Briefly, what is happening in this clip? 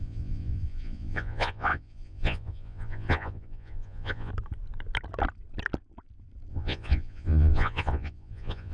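Underwater water noise, a low rushing and gurgling.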